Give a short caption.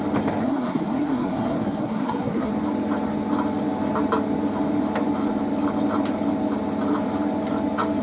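Running reef aquarium: a steady hum from its pump under water trickling and dripping.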